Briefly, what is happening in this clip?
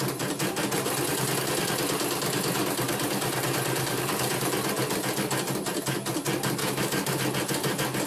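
CNY E900 computerized embroidery machine stitching a design: a fast, steady clatter of needle strokes over the constant hum of its motor.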